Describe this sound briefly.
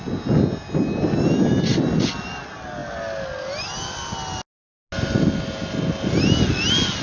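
Multiplex FunCub RC model plane's electric motor and propeller whining, the pitch rising and falling with the throttle, over heavy wind rumble on the microphone.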